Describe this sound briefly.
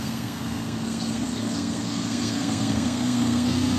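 A motor vehicle passing on the nearby road.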